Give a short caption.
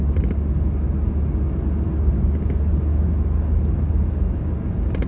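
Car driving on a city road, heard from inside the cabin: a steady low rumble of engine and tyres, with a few brief clicks now and then.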